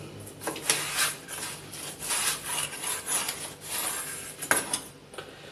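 Broad kitchen cleaver slicing raw pork belly into strips on a wooden cutting board: quiet sawing strokes through the meat and rind, with light knocks of the blade on the board and a sharper knock just before five seconds in. The strokes die away near the end.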